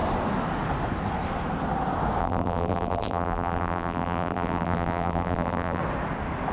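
Steady rumbling noise of road traffic on the neighbouring highway bridge, even throughout, with one faint click about three seconds in.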